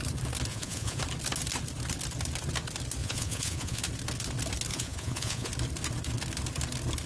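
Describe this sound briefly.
Wood fire crackling in a fireplace.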